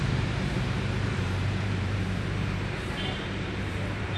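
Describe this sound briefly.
Traffic noise.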